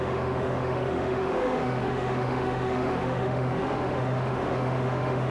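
Motor and propeller of a radio-controlled T-28 Trojan model airplane, heard loud and close from a camera on the wing, running at a steady pitch in flight.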